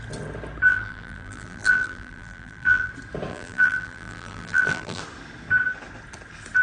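Anaesthetic patient monitor beeping a short, single high tone about once a second, in time with the anaesthetised dog's pulse. Faint clicks of steel dental extraction forceps sound between the beeps, the sharpest near the end.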